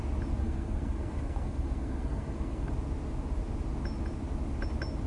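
Honda S2000's four-cylinder engine and tyres heard from inside the cabin while cruising: a steady low rumble, with a few light clinks near the end.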